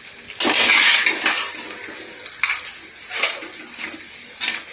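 A steel spoon scraping and stirring thick mutton masala in a terracotta clay pot: one loud scrape about half a second in, then three or four shorter, fainter strokes.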